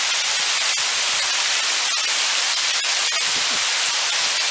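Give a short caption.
Small hailstones falling steadily onto a paved driveway and dead leaves: a dense hiss of countless tiny ticks.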